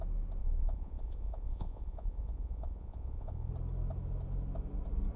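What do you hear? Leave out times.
Car cabin while driving: a steady low road and engine rumble.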